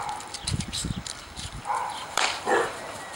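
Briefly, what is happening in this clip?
Scattered small clicks and scrapes of a bulldog puppy's paws moving over loose gravel and stones.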